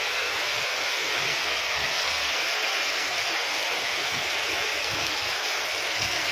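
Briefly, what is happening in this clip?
Heavy tropical downpour during a typhoon: a steady rush of rain pouring down over the farm.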